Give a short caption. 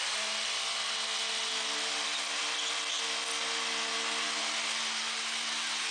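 Sport motorcycle doing a stationary burnout.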